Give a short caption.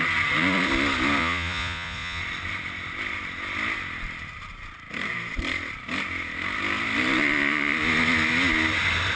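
Honda CRF450 motocross bike's single-cylinder four-stroke engine revving hard and falling off again and again, its pitch climbing through each gear and dropping at each shift or when the throttle is closed. Loud rushing wind noise on the helmet-mounted microphone runs underneath.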